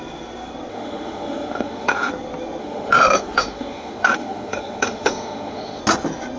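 Sliced chouriço sausage being scraped off a wooden cutting board into a metal cooking pot: a run of sharp knocks and clinks of knife, board and pot, the loudest about three seconds in.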